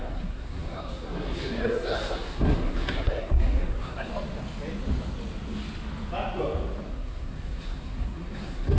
cologne, maybachstrasse, freie tankstelle, beladungen
nachmittags beim beladen eines lkw im halligen innenbau einer freien tankstelle, ein parkendes fahrzeug, männerkonversationen
soundmap nrw: social ambiences/ listen to the people - in & outdoor nearfield recordings
28 August 2008, ~09:00